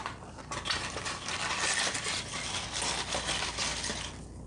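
Small cardboard gift box being opened by hand: cardboard scraping and a paper insert rustling, with a few sharp clicks, stopping about four seconds in.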